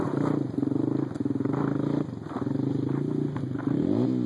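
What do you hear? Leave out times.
A small engine running steadily.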